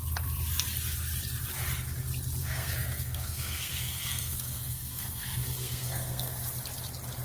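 Garden-hose spray nozzle rinsing dirt out of a robotic pool cleaner's plastic mesh filter basket: a steady hiss of spraying water over a low hum.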